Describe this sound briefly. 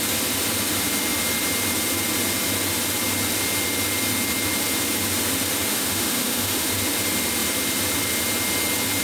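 Factory machinery running with a steady, loud roar and a thin, high, steady whine over it.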